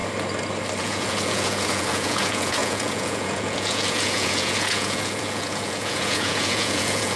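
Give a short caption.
Electric paper shredder running steadily, its motor humming while the cutters chew through junk mail with a crackling, tearing noise and a few sharp snaps.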